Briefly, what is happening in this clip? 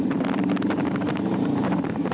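Cruiser motorcycle engine running steadily while riding, heard from the rider's seat with wind rushing over the microphone.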